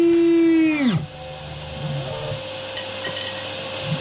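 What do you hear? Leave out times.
CNC router spindle running at a steady high whine.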